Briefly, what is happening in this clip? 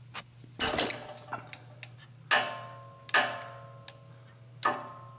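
Steel wrench and metal parts clicking and clinking against the valve rocker arms and adjusting nuts of a small overhead-valve Briggs & Stratton engine as the rockers are adjusted.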